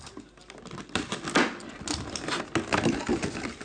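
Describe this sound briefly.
Plastic shrink wrap being torn and crinkled off a cardboard box, in irregular rustling bursts with a few sharper rips.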